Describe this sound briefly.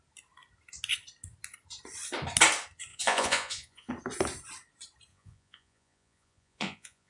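Flat metal pry tool clicking and scraping in the seam of a Samsung Gear S2 smartwatch case as it is pried open.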